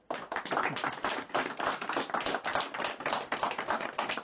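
A small audience applauding: many hands clapping densely and steadily, breaking out all at once.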